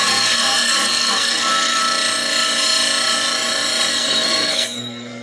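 Steel spindle gouge being ground against the spinning CBN wheel of a bench grinder: a steady grinding hiss as a flat is ground along the side of the flute, which stops about four and a half seconds in when the tool comes off the wheel. The grinder's motor hum carries on underneath.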